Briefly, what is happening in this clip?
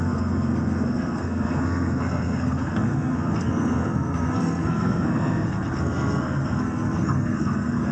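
Steady engine and tyre road noise inside a moving car's cabin.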